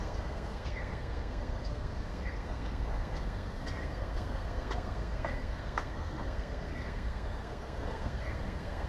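Busy city street din of traffic and crowd, with a pedestrian crossing's audible signal chirping about once a second.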